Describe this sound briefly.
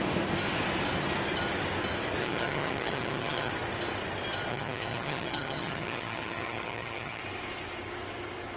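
Long passenger train passing close by at a level crossing, its wheels clattering over the rail joints in a regular rhythm.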